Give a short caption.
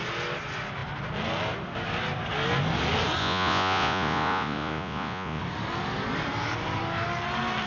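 Drift cars sliding in tandem: several engines rev up and down over and over, with the hiss and squeal of tyres spinning.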